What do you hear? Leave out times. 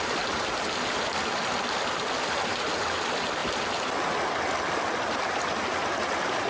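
Shallow rocky creek running, water pouring over a small cascade between boulders in a steady rush.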